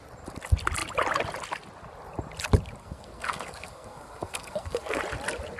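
Kayak paddle strokes in the water: irregular splashes and drips off the blades, with a few dull thumps.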